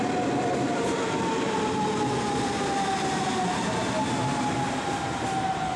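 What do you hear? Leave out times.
Steady low rumble of an ICE train running through a rail yard, heard from inside the carriage.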